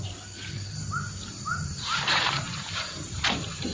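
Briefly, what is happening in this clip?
Outdoor ambience in overgrown grounds: a few rustling footsteps in dry leaves and debris.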